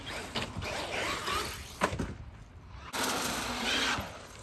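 Traxxas Maxx RC monster truck's electric motor and tyres running hard over concrete in two spurts, with a sharp knock about two seconds in.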